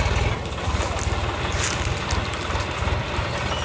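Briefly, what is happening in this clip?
Tractor diesel engine running steadily as it pulls a sugarcane harvesting attachment through the cane.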